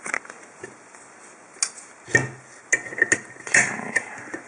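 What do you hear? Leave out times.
A brass padlock being handled and clamped into a bench vise with rubber-padded jaws: scattered clicks and knocks.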